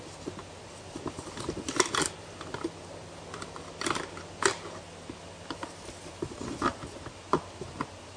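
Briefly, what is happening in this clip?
Two young whitetail bucks sparring in snow.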